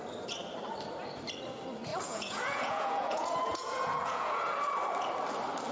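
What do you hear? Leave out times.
Épée fencers' footwork on the piste, with sharp stamps and knocks and the clicks of blades touching, echoing in a large hall.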